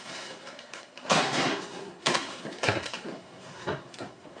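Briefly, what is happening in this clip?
Kitchen handling noise: an oven door being opened and several sharp clunks and knocks.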